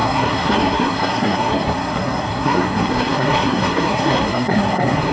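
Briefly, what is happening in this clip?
JR West 415 series 800-subseries electric train pulling in over the station approach tracks, wheels clattering over rail joints and points and squealing intermittently on the curves.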